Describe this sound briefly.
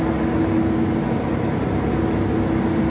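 Cabin sound of a moving 2015 Gillig 29-foot hybrid transit bus: its Cummins ISB6.7 diesel and Allison hybrid drive running over road noise, the drive tones shifting slowly in pitch with speed.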